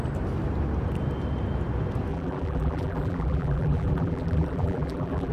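Steady low outdoor rumble, even throughout, with a few faint small clicks over it.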